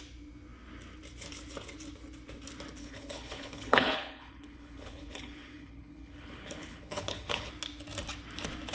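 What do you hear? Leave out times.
Fillet knife cutting into a bluegill on a wooden board: crackling, tearing scrapes as the blade works through scales and skin.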